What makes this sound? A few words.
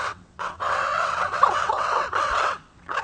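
raven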